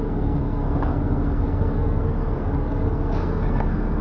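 Steady low mechanical rumble with a faint steady hum, and a couple of light clicks about three and a half seconds in.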